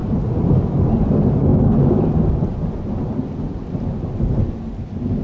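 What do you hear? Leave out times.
A long roll of thunder.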